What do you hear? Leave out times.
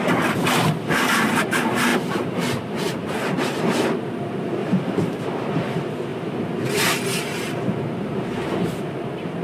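Automatic tunnel car wash running, heard from inside a car.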